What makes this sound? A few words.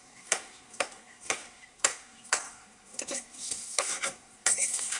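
spoon stirring pan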